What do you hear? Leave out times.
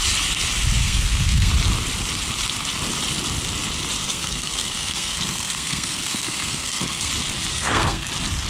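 Crow meat frying in shallow cooking oil in a lightweight pan over a small twig-fired stove, with a steady sizzle.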